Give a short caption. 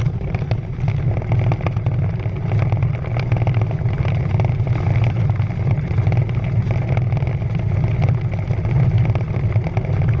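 Water rushing along the hulls of a Prindle 16 catamaran under sail, with wind buffeting the GoPro's microphone: a steady low rumble.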